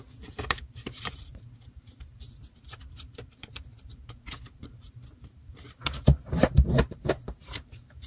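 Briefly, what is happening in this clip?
Sheet of origami paper rustling and crinkling as it is folded and creased by hand.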